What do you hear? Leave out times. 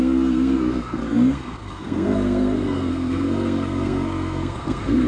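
Dirt bike engine revving up and down with the throttle while being ridden.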